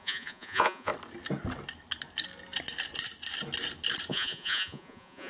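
Rapid small clicks and taps from a die-cast toy ambulance being turned over and handled in the fingers, thickest between about two and a half and four and a half seconds in.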